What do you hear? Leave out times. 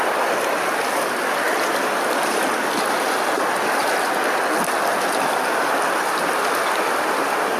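Steady wash of open water and wind.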